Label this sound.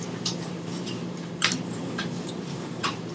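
clicks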